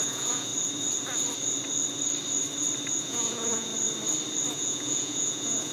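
Steady high-pitched trilling of night insects in two pitches, like crickets, over a fainter low hum of honeybees clustered on the hive.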